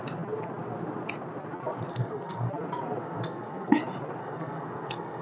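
Close-miked eating sounds: chewing with small wet lip smacks and clicks, and fingers squishing rice and curry on the plate. A sharper click comes about three and a half seconds in.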